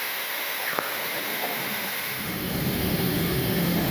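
Steady rush of air and engine noise in a Boeing 777 cockpit during the descent, with the engines at idle. About two and a half seconds in it turns to a louder, deeper rumble.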